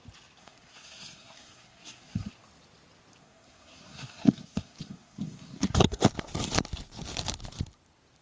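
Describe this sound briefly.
Muddy puddle water sloshing and splashing as a body in a nylon snowsuit moves through it.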